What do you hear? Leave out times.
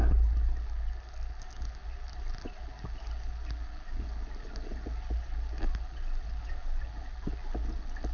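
Underwater sound picked up by a camera in a waterproof housing during a breath-hold spearfishing dive: a constant muffled low rumble of moving water.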